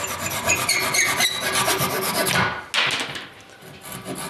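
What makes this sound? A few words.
hammer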